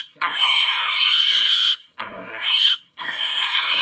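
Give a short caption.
A pig squealing over and over.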